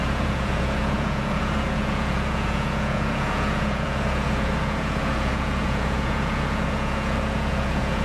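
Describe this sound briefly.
Farm tractor engine running steadily under load while pulling another tractor on a chain, heard from inside the cab as an even drone.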